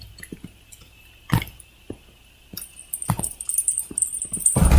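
A few sharp, isolated clicks and faint ticks from a stylus tapping and writing on a tablet screen, about two seconds apart, over quiet room tone. A louder, noisy sound begins right at the end.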